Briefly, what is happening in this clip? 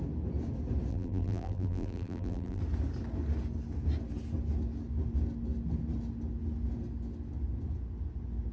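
Running noise aboard a Tobu 10000-series electric train at speed: continuous wheel-on-rail and traction-motor rumble.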